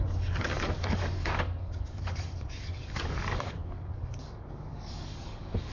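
Large paper plan sheets rustling and crinkling as they are leafed through, in a few separate bursts, over a low steady hum.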